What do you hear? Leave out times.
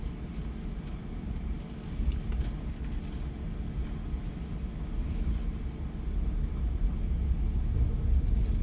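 Off-road vehicle driving along a rough dirt track.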